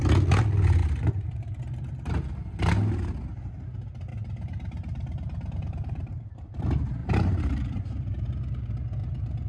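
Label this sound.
motorcycle exhaust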